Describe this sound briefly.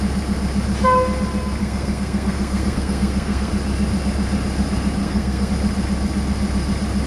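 Diesel railcar standing with its engine idling, heard from inside the passenger car as a steady low hum.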